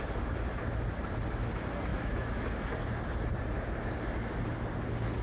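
Steady low rumble and hiss of wind on the microphone at a high outdoor vantage point, with no clear single event.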